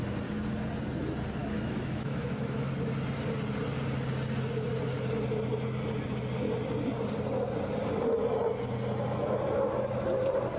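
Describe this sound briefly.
Tank engine running with a steady low drone as the tank moves forward.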